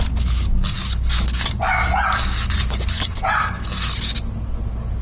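A dog barking a few times in short bursts, over the light rustle and clicks of paper and album pages being handled.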